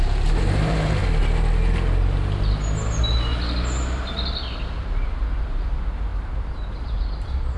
Soundscape of a more quiet part of town. A distant siren, birds (blackbird, robin, sparrow, chaffinch, pigeon, gull), barking dogs, a few slow cars, pedestrians, children, bicycles, chimes of a church bell. Binaural recording, Sony PCM-A10, Soundman OKM II classic microphone with ear muff for wind protection.
14 May 2021, ~17:00